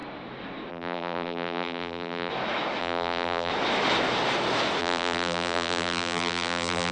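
Airbus A400M's four turboprop engines and propellers in a display pass, the engine noise growing louder from about half a second in, loudest in the middle and easing slightly near the end, over a steady low propeller hum.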